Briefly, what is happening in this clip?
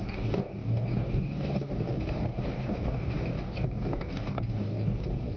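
Mitsubishi 4x4's engine working hard as the vehicle is driven over a rough dirt track, heard loud from inside the cabin, with knocks and rattles throughout. The engine note dips briefly a few times.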